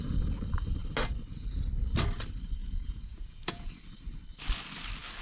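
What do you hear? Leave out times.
Wind rumbling on the microphone, with a few sharp clicks of utensils against metal dishes.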